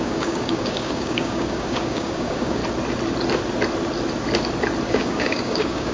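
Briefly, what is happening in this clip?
Close-miked eating: biting into and chewing a soft dim sum shrimp roll, heard as many small wet mouth clicks and smacks over a faint steady hum.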